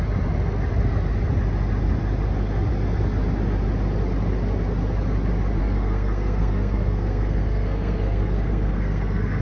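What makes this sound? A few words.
truck engine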